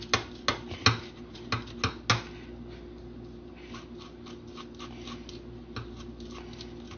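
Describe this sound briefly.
Small kitchen knife scraping the roasted brown skin off pieces of goat meat.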